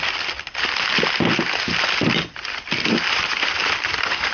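Crumpled packing paper being handled and pushed aside, crinkling and rustling in irregular bursts.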